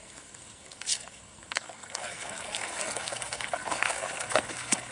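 Water sloshing and trickling with many small splashes as a person moves through a river, starting about two seconds in after a quiet start.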